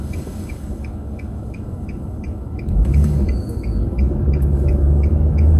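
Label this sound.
car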